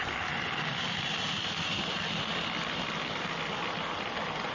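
Model railway train running along the track: the locomotive's small electric motor and wheels making a steady, loud whirring noise as it comes round the curve and passes close by.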